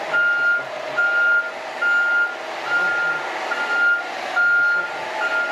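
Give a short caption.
JCB telehandler engine running under load while its bedding spreader throws material.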